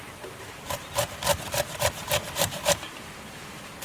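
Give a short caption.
Onion being grated on a metal box grater into a ceramic bowl.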